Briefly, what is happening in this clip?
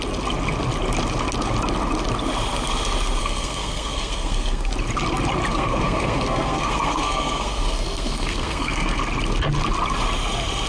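Underwater ambient sound picked up through a diving camera's housing.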